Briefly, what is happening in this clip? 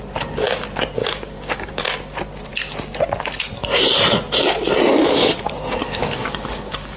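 Close-miked eating sounds of spicy braised beef bone marrow.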